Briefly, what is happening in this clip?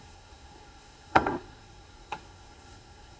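Scattered knocks and clatter of objects being handled.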